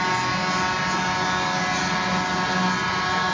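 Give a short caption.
Track-drying trucks running slowly along a wet race track: a loud, steady mechanical drone with a high whine over it.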